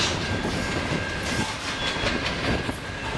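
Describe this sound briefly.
Intermodal freight train cars rolling past: a steady rumble with wheels clattering over the rail joints, and a steady high-pitched whine running along with it.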